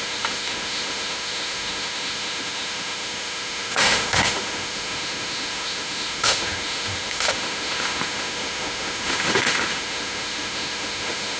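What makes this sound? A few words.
bamboo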